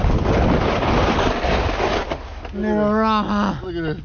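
Wind buffeting the microphone for about two seconds, then a man's voice calls out once in a drawn-out cry that rises and falls in pitch.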